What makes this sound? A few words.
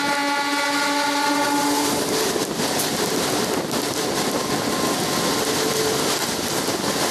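train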